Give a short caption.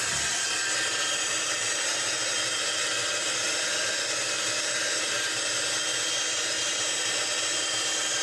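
Handheld craft heat gun running steadily, its small fan blowing hot air over wood cutouts to dry the chalk paste on them.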